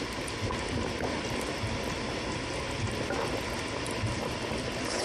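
Braising liquid of oxtail and pig feet boiling in a pot over high heat as the sauce reduces: a faint, steady bubbling with a few small pops.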